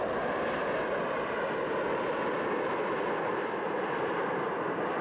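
Jet airliner's engines running with a loud, steady noise as the twin-engine plane rolls down the runway.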